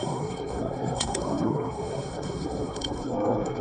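A single sharp click about a second in, a camera button being pressed to bring up the histogram, over a steady low background hum.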